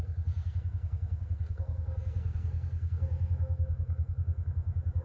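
Polaris RZR side-by-side's engine idling: a steady, low throb pulsing rapidly and evenly.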